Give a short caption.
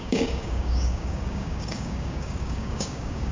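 A hand tool chopping into garden soil.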